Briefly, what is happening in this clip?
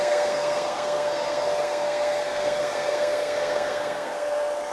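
Hair dryer running continuously: a steady rush of air with a constant whine from the motor.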